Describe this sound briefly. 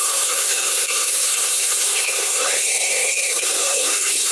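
A workshop tool running with a loud, steady hiss.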